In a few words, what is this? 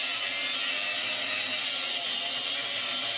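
angle grinder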